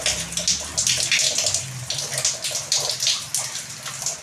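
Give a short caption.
Heavy, continuous rain falling, dense drops and runoff splashing on a wet paved floor.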